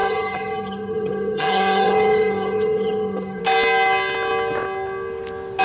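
A single church bell tolling, struck four times about two seconds apart on the same note, each stroke ringing on and fading before the next.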